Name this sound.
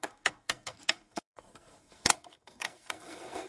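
footsteps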